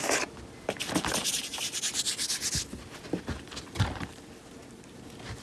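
Flour being shaken from a paper bag onto raw chicken pieces on a plate: soft rustling and rubbing, with a longer hiss a little after one and a half seconds in and a few light taps.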